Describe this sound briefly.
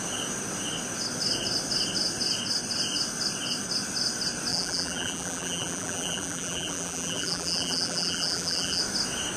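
Night insects, such as crickets, chirping in a chorus over a steady high whine.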